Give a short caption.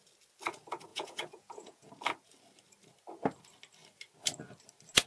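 Metallic clicks and rattles as a profile lock cylinder is fitted into a Glutz tubular-frame mortise lock case and handled.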